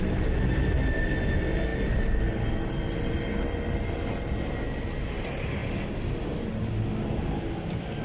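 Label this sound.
vehicle engine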